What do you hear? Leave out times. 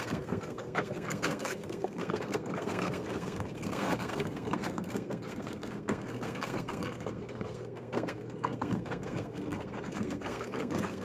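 Newborn micro mini piglets grunting softly and continually as they scuffle and shove at each other, with their feet scrabbling and the bedding and puppy pad rustling under them.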